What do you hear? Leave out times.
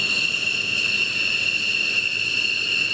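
F-16 fighter jet's engine whining steadily as the jet taxis.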